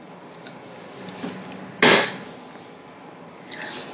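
Mostly quiet kitchen room sound, broken about two seconds in by a single sharp, loud thump that dies away within half a second.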